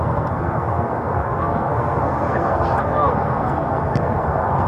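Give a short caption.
Outdoor football pitch ambience: steady open-air noise with faint distant shouts from the players.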